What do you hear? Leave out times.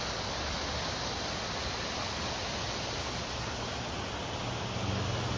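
Fast-flowing floodwater rushing over flooded ground, a steady hissing rush.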